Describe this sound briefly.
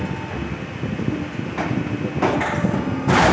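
Stacks of paper being slid across the steel table of a guillotine paper cutter: several short, loud sliding swishes over a steady workshop hum.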